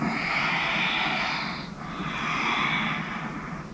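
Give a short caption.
A woman's faint audible breathing close to the microphone.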